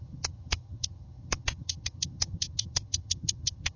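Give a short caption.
A clackers toy, two plastic balls on plastic arms, knocking together. A few separate clacks come first.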